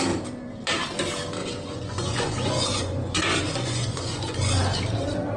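A long metal spoon stirring rice in water in a stainless-steel pot, scraping and sloshing, with a few sharp clinks of the spoon against the pot.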